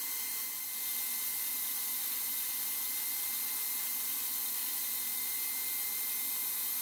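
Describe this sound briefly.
Ringmaker CNC jewelry milling machine's high-speed spindles cutting a ring: a steady whine over a hiss.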